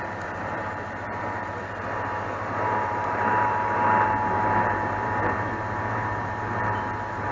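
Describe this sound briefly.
Emergency Alert System test heard over an AM radio's speaker.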